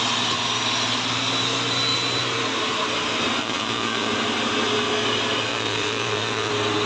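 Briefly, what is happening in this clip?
Loaded Mitsubishi Fuso truck's diesel engine pulling hard up a steep grade, a steady low drone that grows steadily louder as the truck climbs toward and passes close by.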